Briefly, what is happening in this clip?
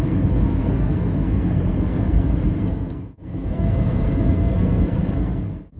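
Jet airliner cabin noise heard from a window seat on final approach: a steady rumble of engines and airflow.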